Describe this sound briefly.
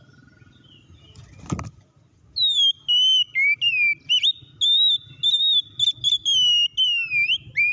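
Oriental magpie-robin singing loudly in phrases of rapid, varied whistles, slurs and trills, with short pauses between the phrases.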